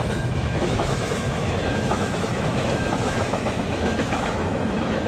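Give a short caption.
Double-stack container cars of a freight train rolling past at speed, wheels clicking steadily over the rail joints.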